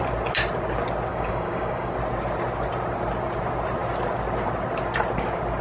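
A spoon knocking against a ceramic baking dish: one sharp click about half a second in, then a few faint clicks over a low steady room hum.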